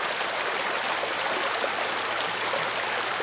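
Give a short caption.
Small stream running over rocks in a shallow riffle: a steady sound of flowing water.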